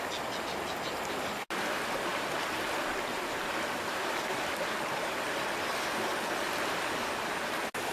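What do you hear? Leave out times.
Steady rushing of a fast-flowing river.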